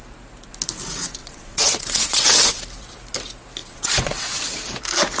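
Utility knife slitting packing tape on a cardboard box. The loudest part is a long tearing, scraping rasp about one and a half seconds in. A dull thump comes later as the box is handled, and near the end the cardboard flaps scrape open.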